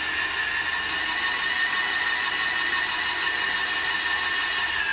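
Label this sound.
paint sprayer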